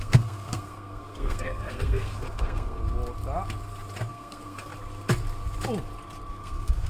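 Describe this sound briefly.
Electric cement mixer running steadily, its motor humming as the drum turns a sand-and-cement mortar mix, with a couple of sharp knocks. Voices and a laugh are heard under it.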